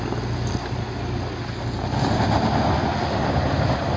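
2017 Toyota 4Runner's V6 engine working under load, the tyres digging into loose, muddy gravel on a slope without climbing, growing louder about two seconds in. The rear locker and A-TRAC are engaged, but the stock tyres lack traction.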